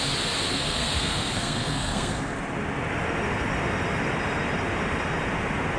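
River in flood, fast muddy water rushing and churning: a loud, steady roar of torrential water. Its high hiss drops away a little over two seconds in.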